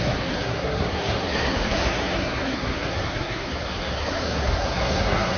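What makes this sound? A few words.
ocean surf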